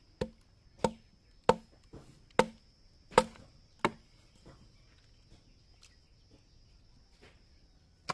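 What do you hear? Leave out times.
Hatchet chopping firewood.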